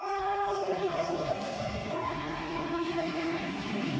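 Indian Railways electric locomotive sounding its horn in two blasts, the second longer and slightly lower, as the train approaches and runs through at speed. Under the horn the passing coaches rumble, wheels clattering over the rail joints.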